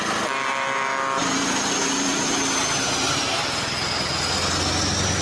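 Scania semi-truck pulling a curtainsider trailer driving past, its diesel engine running steadily, with a thin high whine over it.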